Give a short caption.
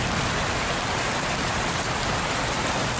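Steady rain, an even hiss of drops.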